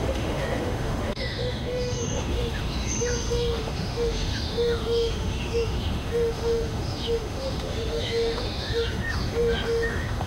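Birds chirping in a nature ambience bed: many short high chirps and quick pitch glides over a short low note that repeats about two or three times a second, with a faint steady hiss underneath.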